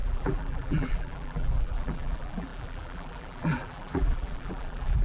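A cricket trilling steadily at a high pitch. Over it come a man's short breaths and soft knocks as his hands walk out and back on a wooden deck in a plank.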